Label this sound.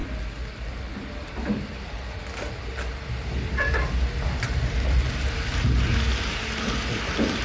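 model train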